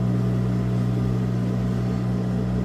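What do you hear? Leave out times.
Steady low hum of an idling industrial sewing machine's motor, running without stitching.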